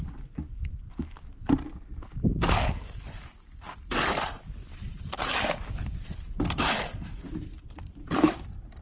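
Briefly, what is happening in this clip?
Small shovel scraping into gravelly sand and tipping it into a bucket, over and over.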